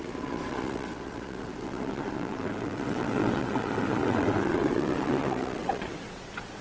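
A car pulling up, its engine and tyre noise growing louder and then dying away about five and a half seconds in, followed by a few faint clicks.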